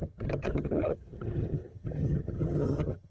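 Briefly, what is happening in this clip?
Underwater sound of spinner dolphins clicking.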